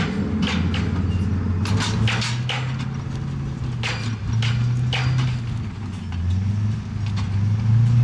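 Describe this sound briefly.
Heavy log loader's engine running and revving up and down as its grapple works logs, with repeated sharp knocks and clanks of wood and metal.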